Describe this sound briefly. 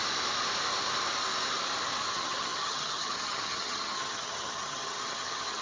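Band sawmill blade cutting through teak: a loud, steady, hissing saw noise.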